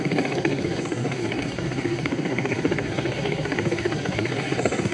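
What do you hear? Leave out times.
Steady outdoor background hiss.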